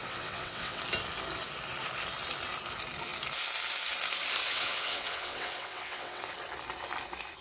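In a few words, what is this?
frying pan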